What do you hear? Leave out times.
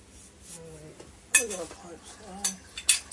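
Metal tools and copper pipe fittings being handled and set down, giving a string of sharp clinks and knocks.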